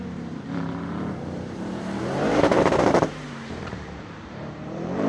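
BMW E36 drift car's engine revving up and down as the car slides. The loudest rev comes about two seconds in with a rattling edge, and a shorter one comes about four and a half seconds in.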